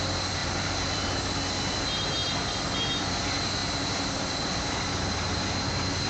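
Speedcrafts spray-injection pothole patching machine at work: a steady, loud rush of air as its blower drives aggregate out through the boom nozzle onto the road, over a running engine's hum, with a high steady whine throughout.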